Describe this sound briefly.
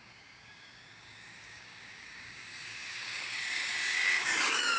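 Electric-converted OFNA Hyper 7 RC buggy making two speed passes.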